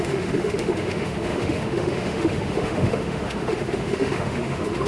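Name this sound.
running water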